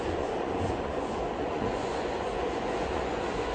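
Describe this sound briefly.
Running noise heard from inside an R46 subway car under way: a steady, loud rumble of wheels on rails and the car's motors.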